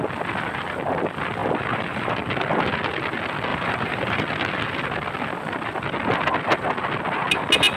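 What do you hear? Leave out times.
Wind buffeting the microphone of a moving vehicle, over steady road and engine noise.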